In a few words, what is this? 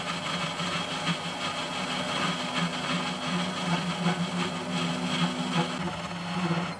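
metal lathe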